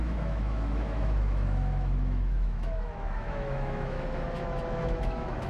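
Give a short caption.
Ursus 914 tractor's diesel engine working hard at about 1700 rpm, heard from inside the cab, as it pulls a disc harrow through heavy clay.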